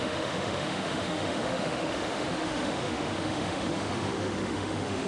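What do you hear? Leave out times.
Baroness crawler flail mower's three-cylinder diesel engine running steadily under load while its Y-blade flail rotor cuts tall grass.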